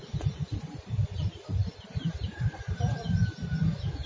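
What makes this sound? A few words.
rooster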